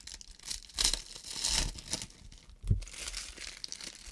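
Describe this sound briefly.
Foil trading-card pack wrappers being torn open and crinkled by hand.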